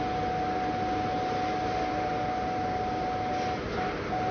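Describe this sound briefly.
A Hyundai's rear parking-sensor buzzer giving one continuous, unbroken tone, the warning that an obstacle is very close behind the car in reverse, over steady workshop and idling-car background noise.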